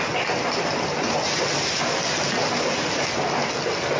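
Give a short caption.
Chopped garlic sizzling in hot cooking oil in a non-stick frying pan, with many small crackles, as it is stirred around with a spatula; the garlic is being toasted.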